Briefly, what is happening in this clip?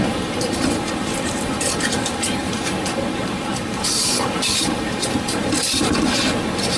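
Small handling noises on a tabletop.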